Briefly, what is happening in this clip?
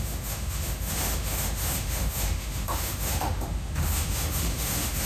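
Paint roller on a pole rolled back and forth over a wall, a faint, quick rubbing hiss with each stroke.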